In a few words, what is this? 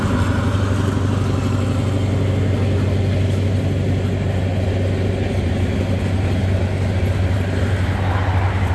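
diesel locomotive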